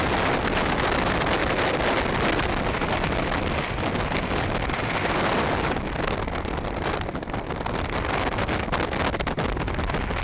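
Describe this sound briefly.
Strong wind buffeting the microphone: a loud, steady rumbling roar.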